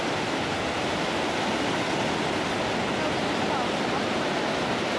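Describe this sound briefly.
Rough ocean surf breaking without a pause, a steady rushing noise.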